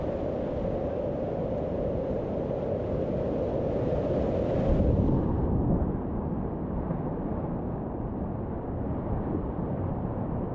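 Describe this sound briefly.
Whitewater rapids rushing, a dense, steady wash of churning river water with wind buffeting the microphone.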